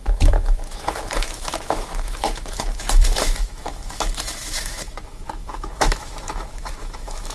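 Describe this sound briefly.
A cardboard trading-card hobby box being torn open and its foil-wrapped packs handled.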